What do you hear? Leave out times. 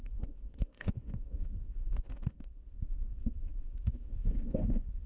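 Underwater ambience: a steady muffled low rumble of water, with scattered sharp clicks and crackles.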